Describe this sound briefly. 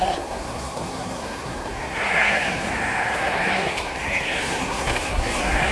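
A flock of sheep bleating.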